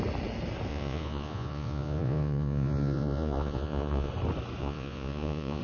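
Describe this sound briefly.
A small skiff's outboard motor running steadily under way.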